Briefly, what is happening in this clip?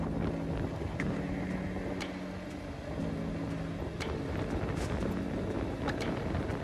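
BMW F800GS motorcycle on the move: wind rushing over the microphone, with the engine running underneath.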